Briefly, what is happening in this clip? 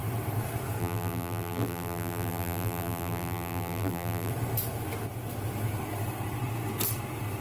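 Carrier gas furnace running with its burners lit and its ECM draft inducer motor pulling hard: a steady low hum with a few light ticks. It runs with the burner cover off, which the technician takes as a sign of a combustion-air intake problem.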